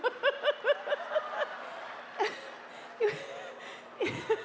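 A woman laughing into a microphone: a quick run of high 'ha-ha-ha' giggles in the first second and a half, then a few scattered chuckles and breaths.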